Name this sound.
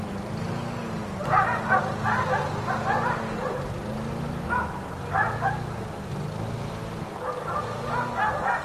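dog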